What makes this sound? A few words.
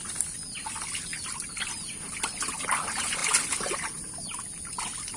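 water splashing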